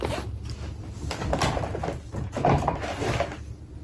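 Plastic exterior panel of a Carrier ductless ceiling cassette being handled and worked loose: irregular light knocks, scraping and rustling, in two busier spells about one and a half seconds in and near three seconds.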